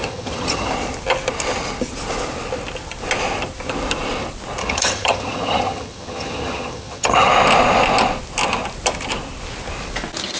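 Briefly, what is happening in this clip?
Small plastic clicks and rustling as a nylon zip tie is worked around rubber fuel and vent hoses.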